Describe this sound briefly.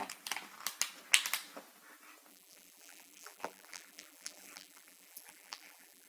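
Young husky playing.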